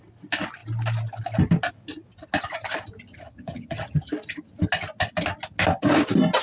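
A spoon knocking and scraping against a stainless steel bowl as tripe is stirred in hot water, a series of irregular clinks and knocks.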